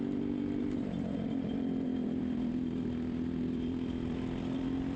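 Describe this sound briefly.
Briggs & Stratton LO206 single-cylinder four-stroke kart engine running hard close to the microphone.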